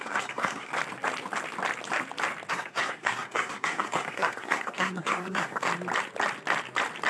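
A crowd clapping in unison, a steady rhythmic beat of about three claps a second. Three short low tones sound about five seconds in.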